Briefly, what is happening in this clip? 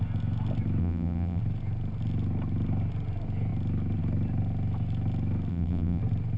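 A skiff's motor running at a low, steady speed, an even hum.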